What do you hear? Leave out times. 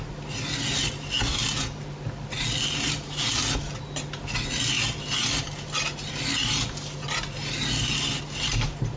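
Sharp chef's knife shaving thin slices off a semi-frozen wild pork leg.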